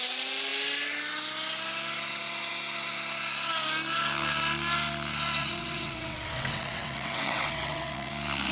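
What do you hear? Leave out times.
Agile 7.2 RC helicopter spooling up from rest.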